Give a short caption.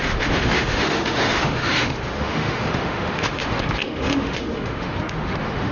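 Knife cutting through a cheese pizza with a charred crust.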